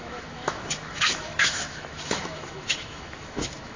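Tennis balls being hit and bouncing on a court: several sharp knocks at irregular spacing, with a couple of short scuffing sounds between them.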